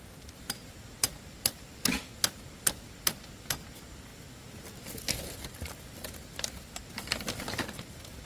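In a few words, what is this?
bamboo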